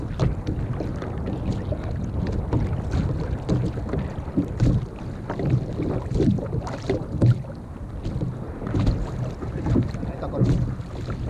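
Small waves slapping and sloshing irregularly against the hull of a plastic sit-on-top kayak, with wind buffeting the microphone.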